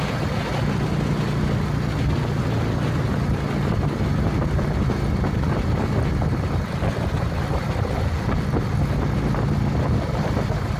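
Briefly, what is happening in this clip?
Motorcycle engine running steadily at cruising speed, heard from the moving bike itself, with wind and road noise over it.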